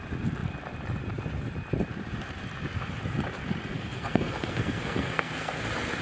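Jeep Wrangler Rubicon driving over a rocky dirt trail: a low engine rumble with stones and gravel crunching and popping under the tyres, the tyre hiss building as it comes close and passes. Wind on the microphone.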